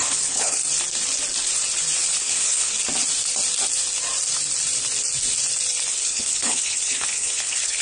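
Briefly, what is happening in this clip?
Cumin seeds, sliced onion, green chillies and curry leaves sizzling in hot oil in a pan, a steady hiss, with occasional sharp clicks and scrapes of a steel spatula stirring in peanuts and green peas.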